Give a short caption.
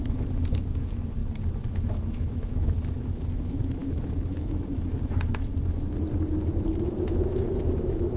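Winter ambience.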